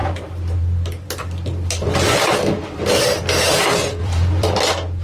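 Knitting machine carriage pushed across the needle bed and back to knit two rows: a few light clicks first, then a rushing, sliding noise in several swells through the second half.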